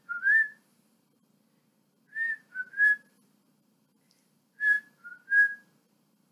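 A woman whistling bird-like chirps, imitating a bird's tweet: three bursts of two or three short whistled notes, about two and a half seconds apart.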